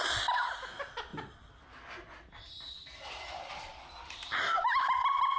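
A woman laughing, in a loud burst at the start and again in a long pulsing run near the end, quieter in between.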